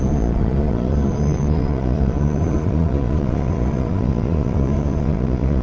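Steady low rumble from a stopped Keikyu Main Line electric train standing on the line, with a thin faint hum and short, faint high chirps repeating about once a second.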